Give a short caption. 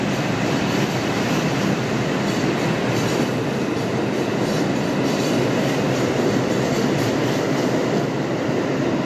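R142 subway train pulling out of an underground station and running past along the platform, with a loud, steady noise of wheels and motors throughout.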